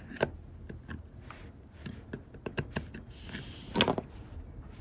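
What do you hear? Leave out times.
Small plastic clicks and scrapes as 1S lipo battery plugs are pushed into the connector ports of a ViFly Whoopstor 3 charger.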